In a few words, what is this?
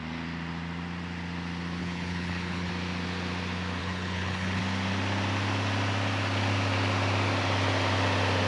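truck engine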